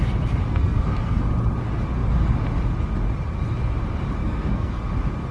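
Freight train's last open wagons rolling away on the rails: a steady low rumble that fades slightly toward the end, with a thin steady high tone running through it.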